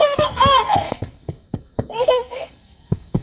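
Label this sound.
baby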